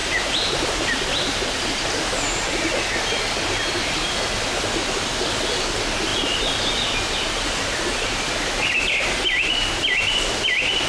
Grgar, Grgar, Slovenia - Near stream Slatna
Stream and birds in the forest. Recorded with Sounddevices MixPre3 II and LOM Uši Pro